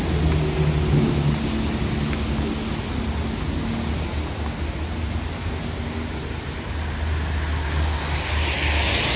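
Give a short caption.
Street traffic on wet roads: a steady low rumble of car engines.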